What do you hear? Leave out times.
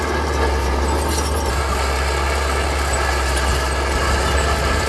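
Mini bulldozer's engine running steadily, with a high squeal carried over the low engine hum.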